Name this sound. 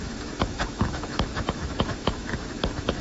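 stylus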